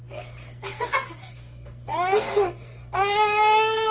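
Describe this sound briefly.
A boy laughing and letting out voiced squeals.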